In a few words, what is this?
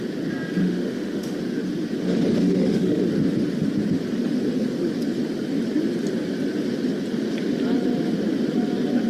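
ambient noise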